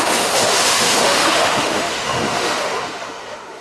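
Elephant splashing in a pool, throwing water with its trunk so it crashes back onto the surface, fading out over the last second or so.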